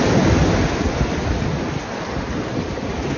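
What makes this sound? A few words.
waves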